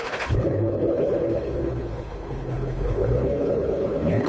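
Ford Mustang Shelby GT500's supercharged 5.4-litre V8 starting up: a brief burst of cranking, then the engine catches under half a second in and settles into a steady, loud idle. Near the end the revs dip and then rise.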